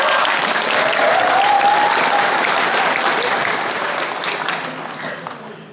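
Audience applauding: a dense patter of hand claps that fades away gradually toward the end, with a voice or two from the crowd mixed in near the start.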